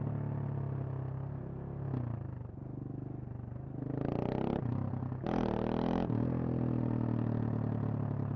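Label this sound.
motorcycle engine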